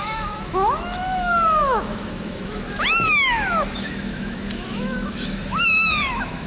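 Young kitten meowing, about four high mews that each rise and then fall in pitch, the loudest about three seconds in.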